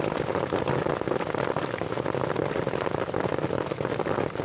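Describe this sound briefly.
Hail and rain pelting grassy ground, a steady dense patter of countless small hits.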